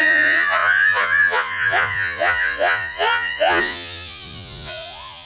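A person laughing: a run of short, rhythmic 'ha ha' bursts, about two or three a second, fading out about four seconds in.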